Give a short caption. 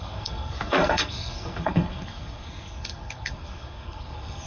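Handling of rubber hoses and hand tools on a plastic truck bed liner: a few separate sharp knocks and clicks as things are picked up and set down.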